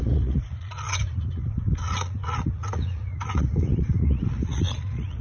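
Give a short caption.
Bricklaying with a small trowel: irregular sharp clicks, knocks and scrapes of steel on brick and mortar as bricks are set on the wall and tapped down.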